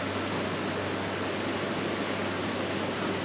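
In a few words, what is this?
boat motor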